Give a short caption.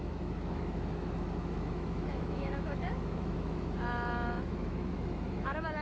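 Steady low hum of a Tri-Rail double-deck commuter train idling at the platform.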